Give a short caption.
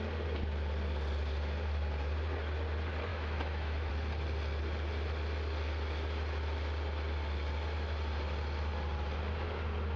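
Prentice 210E log loader's diesel engine running steadily under load as it works the boom, with a low, even hum.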